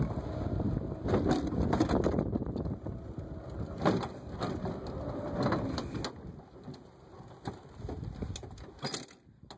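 Golf cart rolling over a bumpy dirt yard: a steady rumble with scattered knocks and rattles, louder in the first half and easing off later.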